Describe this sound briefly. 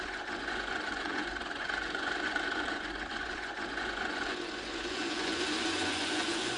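A Lego Technic V8 engine model running.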